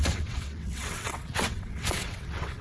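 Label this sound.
footsteps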